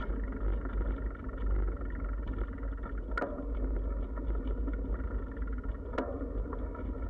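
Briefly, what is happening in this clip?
Bicycle rolling over brick paving: a steady low rumble of tyres and wind on the microphone, with occasional sharp clicks and rattles from bumps in the paving.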